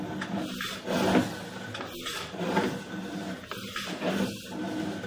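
Sewer inspection camera's push cable being pulled back out of the pipe: a continuous rubbing, scraping noise of the cable sliding and rattling, with a few faint knocks.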